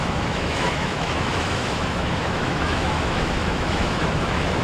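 Steady rush of wind and surf, with wind buffeting the microphone and a low steady hum underneath.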